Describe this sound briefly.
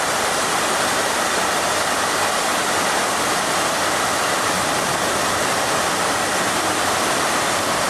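Water rushing steadily along a narrow walled canal.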